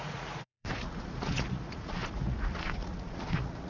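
Running water of a shallow river, broken off by a brief dropout under half a second in; after it, wind buffeting the microphone over footsteps on a dirt and gravel trail.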